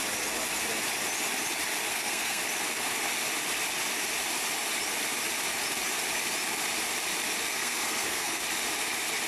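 Steady rushing splash of a floating pond aerator throwing water up into the air, an even, unbroken noise.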